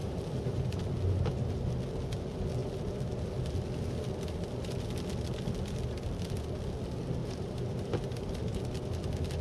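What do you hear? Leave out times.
Car cabin noise on a wet road in the rain: a steady engine and tyre rumble, with raindrops ticking on the windshield.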